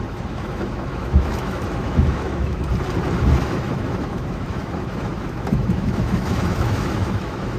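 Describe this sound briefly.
Heavy thunderstorm rain drumming on a car's roof and windshield, heard from inside the cabin.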